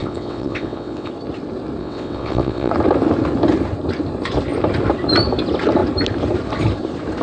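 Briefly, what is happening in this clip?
Vehicle moving along a rough dirt track: a steady low rumble of tyres and running gear with scattered knocks and rattles.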